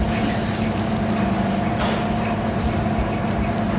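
A steady low hum, with a couple of faint snips about one and a half and two and a half seconds in from scissors trimming excess wet plaster-of-Paris bandage.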